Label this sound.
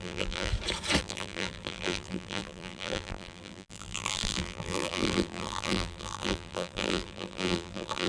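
freezer frost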